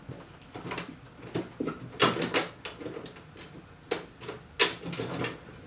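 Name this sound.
snowblower engine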